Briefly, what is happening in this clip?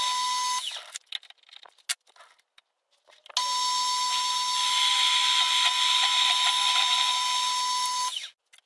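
Small metal lathe running with a steady high whine and a cutting hiss as a drill bit bores out a metal bushing. The lathe stops and starts several times, with short clicks and handling noises in the pauses.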